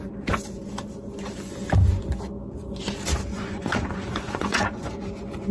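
Pages of a new hardbound book being separated and turned by hand: scattered papery rustles and light ticks, with a dull thump about two seconds in.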